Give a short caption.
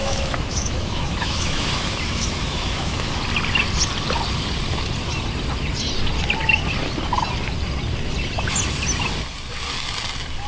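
Outdoor ambience of many birds chirping and calling in short repeated notes, with a few sharp clicks.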